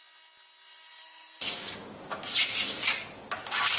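Hand scraper drawn across the top of a solid Jarrah and Blackwood block, scraping epoxy filler smooth. About one and a half seconds in come three rough, hissing scraping strokes, each about half a second long.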